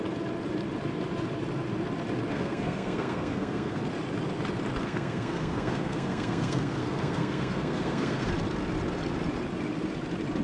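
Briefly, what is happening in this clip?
Miniature railway train running steadily along the track.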